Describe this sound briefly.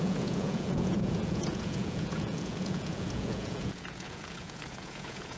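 Thunderstorm: thunder rumbling over steady rain.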